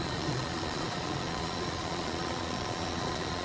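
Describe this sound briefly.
Plastic extrusion line running: a steady machine din from its drives and gearbox.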